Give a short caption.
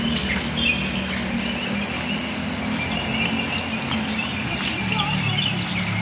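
Street ambience: a steady low traffic rumble, with birds chirping faintly and on and off.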